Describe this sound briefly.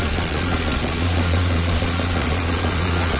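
Subaru's engine and tyres heard from inside the cabin while driving slowly, a steady low drone over road noise.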